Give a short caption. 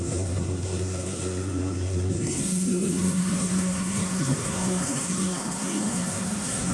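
Speedboat engine running steadily at speed, over the rush of water and wind.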